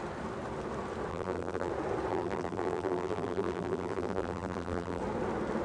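Steady distant roar of BR Standard Class 7 Pacific 70000 'Britannia' working hard up the climb with a heavy load, swelling a little about two seconds in as it comes nearer.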